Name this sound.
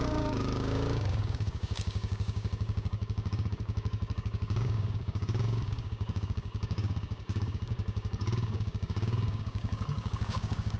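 dirt bike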